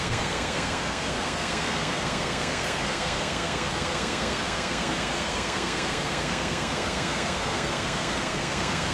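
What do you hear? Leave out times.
Steady rush of a rocky mountain creek running over stones, with a couple of faint knocks.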